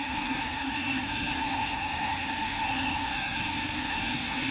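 FPV drone's brushless motors and propellers whining steadily, heard from the camera mounted on the drone; the pitch rises and dips briefly about three seconds in.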